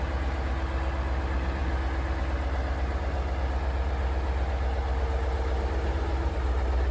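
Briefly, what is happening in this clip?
Scania T143 truck's 14-litre V8 diesel idling steadily.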